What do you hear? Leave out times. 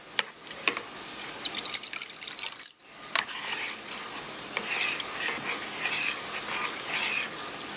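Watery molasses mixture being stirred and scooped in a bowl with a stainless steel measuring cup: liquid sloshing and dripping, with sharp clicks of the cup against the bowl, in runs broken by a few brief pauses.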